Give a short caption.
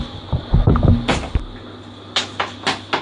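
Homemade slime being handled over a glass mixing bowl on a table.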